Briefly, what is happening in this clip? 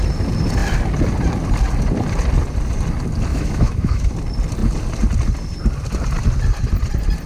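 Downhill mountain bike riding fast down a dirt trail. Wind rumbles on the action camera's microphone over tyres on loose dirt and a steady clatter of knocks and rattles from the bike over bumps.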